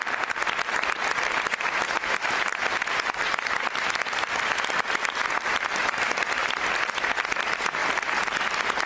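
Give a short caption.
Large audience applauding steadily, a dense, even clapping.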